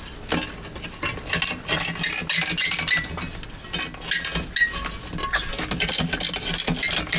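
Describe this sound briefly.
Sheet-metal shear cutting a blank from 14-gauge steel sheet, giving a long run of irregular metallic clicks, clanks and crunches over a steady low hum.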